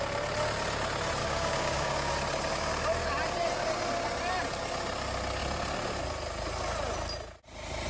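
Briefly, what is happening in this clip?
An off-road 4x4's engine running under load while an electric winch motor whines, reeling in its cable to pull the vehicle up a steep bank.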